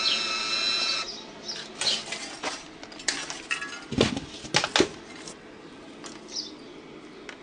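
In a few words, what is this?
electric motor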